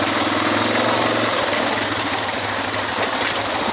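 Suzuki DR650's single-cylinder four-stroke engine running at low revs with a steady, even pulse. Its note drops a little under one and a half seconds in.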